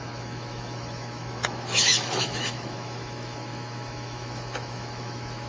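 A steady low electrical hum, with a sharp click about one and a half seconds in, followed by a short hissing burst, and a fainter click near the end.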